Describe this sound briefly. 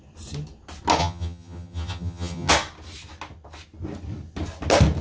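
Irregular plastic knocks and clicks from the back cover of an HP all-in-one desktop computer being handled, pressed into place and worked on with a screwdriver.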